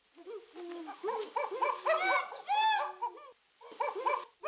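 Dog-like yelps and barks in quick succession, several pitches overlapping, pausing briefly a little before three and a half seconds in and then starting again.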